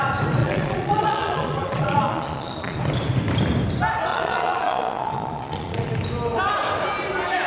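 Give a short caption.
Futsal ball being kicked and bouncing on a wooden sports-hall floor, the thuds echoing in the large hall, with players' voices calling out.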